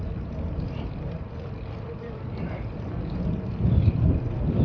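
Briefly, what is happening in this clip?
Wind rumbling on the microphone of a moving bicycle, with rolling road noise and irregular louder gusts.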